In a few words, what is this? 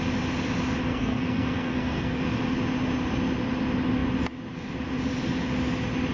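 engine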